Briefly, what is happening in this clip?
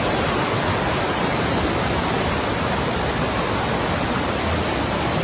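Mountain river water rushing over rocky rapids, with a waterfall beyond.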